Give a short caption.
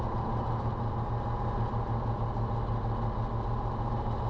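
Ural logging truck's YaMZ-238 V8 diesel running steadily as the truck drives along.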